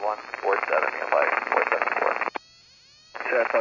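Speech heard through an aviation headset intercom and radio, thin and narrow-sounding, in two stretches with a short pause about two and a half seconds in. The engine is not heard under it.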